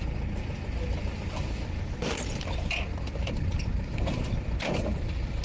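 A heavy machine's engine runs steadily while glass liquor bottles crack and clink as they are crushed, with sharp cracks about two, two and a half and four and a half seconds in.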